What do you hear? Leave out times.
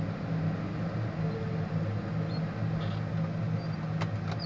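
John Deere tractor's diesel engine running steadily, heard from inside the cab while plowing snow.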